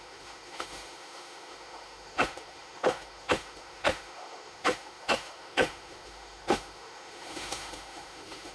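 Eight sharp blows of a tool striking wood, unevenly spaced about half a second apart over some four seconds.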